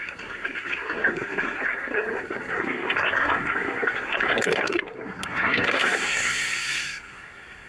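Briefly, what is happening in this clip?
Scuba diver breathing through a regulator underwater.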